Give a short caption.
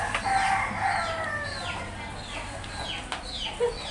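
Chickens calling.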